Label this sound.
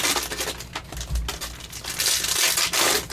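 card pack wrapper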